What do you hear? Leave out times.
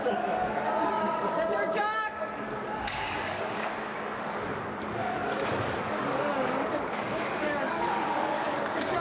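Ice hockey game heard from rinkside: indistinct voices of players and onlookers calling out, with occasional knocks of sticks and puck against the boards.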